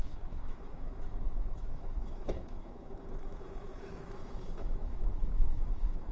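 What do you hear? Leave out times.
Wind buffeting the microphone, a low rumble that rises and falls in gusts.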